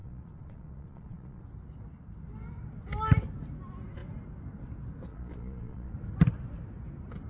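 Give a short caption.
A rubber ball thumping against a brick wall and bouncing on asphalt.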